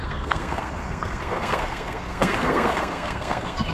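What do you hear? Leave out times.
Water lapping and trickling against a kayak's hull, with a few soft paddle dips.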